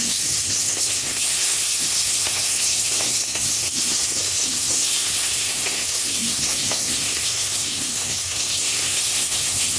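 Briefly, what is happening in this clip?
Turmeric-and-salt-marinated tangra fish frying in hot oil in a metal kadai, a steady loud sizzle.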